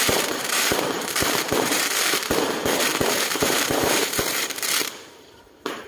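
A ground-launched fireworks barrage: dense crackling from bursting shells over deep thumps of shots going up, about two a second. A little over four and a half seconds in, the crackling stops abruptly and separate sharp bangs follow.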